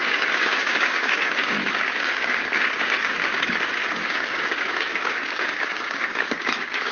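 Studio audience applauding: dense, steady clapping that tapers off near the end.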